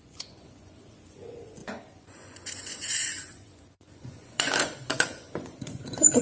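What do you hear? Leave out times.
Clinks of a plastic measuring spoon against a glass swing-top jar as granulated sugar is scooped.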